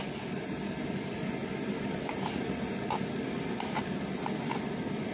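Knife cutting tomatoes on a plastic cutting board: light, sharp taps of the blade striking the board, scattered unevenly, over a steady background hiss.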